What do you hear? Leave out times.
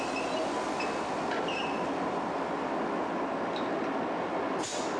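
Loud, steady railway noise. First a DB Class 360 diesel shunting locomotive runs close by.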